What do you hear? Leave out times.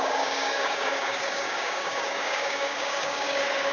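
Miss Geico radio-controlled speed boat running fast across the water: a high motor whine over the hiss of the hull and spray, its pitch sliding up and down with throttle and turns.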